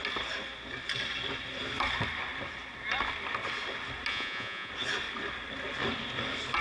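Hockey pucks cracking off sticks, pads and boards at a goalie practice on ice. About four sharp cracks, the loudest about 1.8 s in and near the end, with softer knocks between them.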